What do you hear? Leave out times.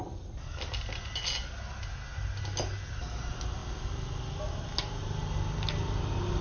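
Small metal parts clinking and tapping now and then over a low steady hum: bolts, washers and a steel bracket being handled while a top-box mounting plate is fitted to a motorcycle rack.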